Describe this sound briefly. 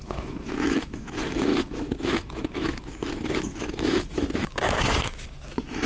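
Close-up crunching of dry, powdery refrozen ice snowballs being chewed in the mouth, a steady run of crackling crunches.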